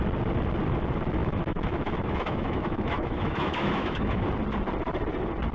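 Loud, steady rushing noise of wind and road on a vehicle-mounted camera's microphone while driving, cutting off suddenly near the end.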